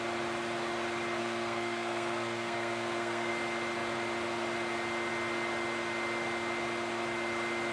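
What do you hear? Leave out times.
Echo backpack leaf blower's two-stroke engine and fan running at a constant speed, a steady whine with no change in pitch.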